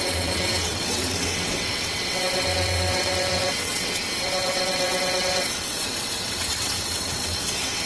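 DragonHawk Mast Archer wireless rotary tattoo machine running steadily as its needle shades into fake skin, a constant electric buzz with a higher tone that cuts in and out several times.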